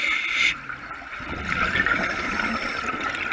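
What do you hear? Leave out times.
Scuba regulator exhaust heard underwater: a diver breathing out in two long bubbling exhalations.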